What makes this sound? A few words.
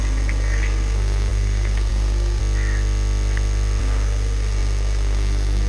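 mains hum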